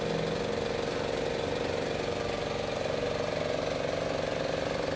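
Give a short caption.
Small petrol engine of a belt-driven workshop air compressor running steadily.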